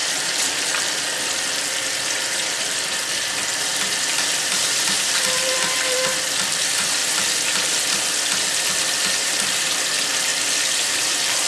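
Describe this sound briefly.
Flour-coated chicken pieces deep-frying in hot oil in a frying pan over a high gas flame, a steady sizzle. Metal tongs click lightly against the pan now and then as the pieces are moved.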